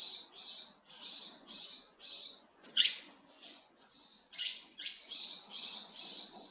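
A bird chirping: a quick series of short high chirps, about three a second, broken about three seconds in by a loud, sharp downward-sliding note and two more falling notes before the chirping resumes.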